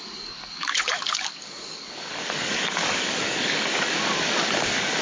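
A short burst of splashing about a second in as a fish is let go in shallow creek water and kicks away. After that comes a steady rushing hiss with a few scattered clicks.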